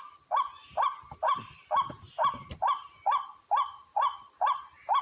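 White-breasted waterhen (ruak-ruak) lure call from a loudspeaker, a short "kruak" repeated evenly about twice a second, used to draw waterhens into snares. Under it runs a steady high-pitched hiss.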